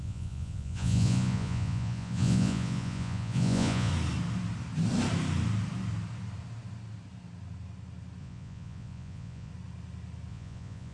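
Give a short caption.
Cold start of a 2000 Chevy Silverado with long-tube headers and true dual exhaust through a 22-inch Magnaflow muffler, two in, two out.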